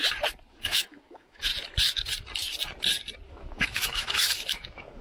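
Several irregular short bursts of scraping and rustling.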